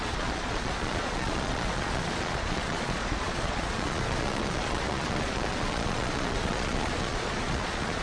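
Torrential storm rain pounding down, a loud, even roar with no break. It starts abruptly just after the beginning and cuts off suddenly at the end.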